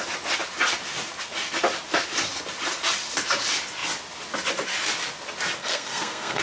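Old windscreen rubber seal crackling and tearing as the glass is pushed out of its frame, a run of irregular small cracks and clicks. Near the end comes a louder crunching crackle as a large piece breaks away.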